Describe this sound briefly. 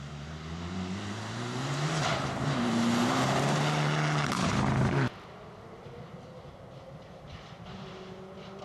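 Rally car engines at full throttle on gravel, revving hard and shifting gears, with pitch dipping under braking and climbing again as the cars pass.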